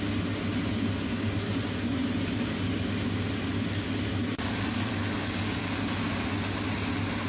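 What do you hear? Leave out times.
Chopped peppers, tomatoes and onion frying in oil in a pan: a steady sizzle over a low hum.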